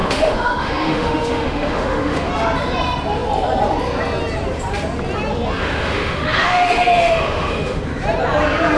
Khirki, New Delhi, Delhi, India - The street outside the old mosque
Life just outside the old mosque.